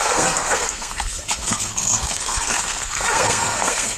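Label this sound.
water splashing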